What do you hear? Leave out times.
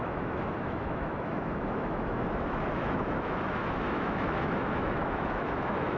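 Loud, steady rush of whitewater rapids with wind buffeting the microphone.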